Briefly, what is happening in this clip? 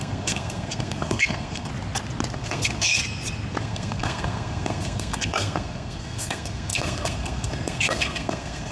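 Tennis rally on a hard court: irregular sharp pops of racket strings striking the ball, the loudest from the near player, with ball bounces and a few short sneaker squeaks between them.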